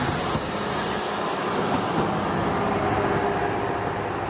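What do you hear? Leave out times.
JR Hokkaido H100 series (DECMO) diesel-electric railcar passing close by, its engine running under a rising whine from the electric drive.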